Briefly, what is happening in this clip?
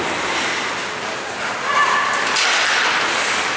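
Ice hockey play on an indoor rink: skates scraping over the ice.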